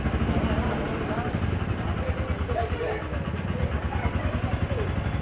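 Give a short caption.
People talking over a steady engine hum.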